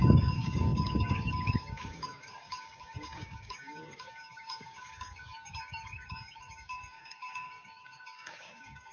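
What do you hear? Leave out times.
A large herd of goats trotting over sandy ground with their neck bells clinking.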